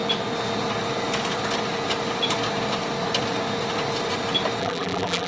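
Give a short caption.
Light clicks and knocks of screws being fastened into a rackmount UPS.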